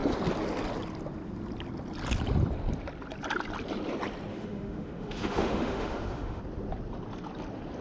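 Small waves washing against a rocky shoreline, rising in surges every couple of seconds, with some wind on the microphone.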